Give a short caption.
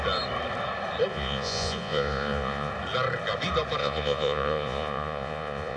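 Football stadium crowd noise: a steady murmur of many voices with scattered individual shouts.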